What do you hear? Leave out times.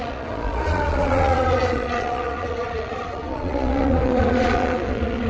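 Formula 1 cars' turbocharged V6 hybrid engines passing one after another, each engine note falling in pitch as it goes by.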